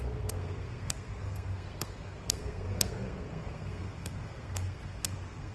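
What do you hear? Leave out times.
A monkey's hands rubbing and kneading a man's bare leg: about ten sharp little clicks scattered over a low, uneven rumble of skin contact.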